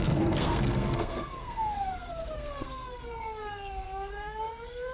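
Police car siren wailing: one slow sweep that rises to a peak about one and a half seconds in, falls slowly until about four seconds in, then starts to rise again. A rough burst of noise sits under the siren in the first second.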